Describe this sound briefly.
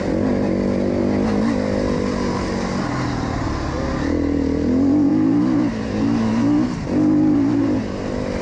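KTM 350 XC-F four-stroke single-cylinder dirt bike engine under way, its pitch rising and falling with the throttle and gear changes.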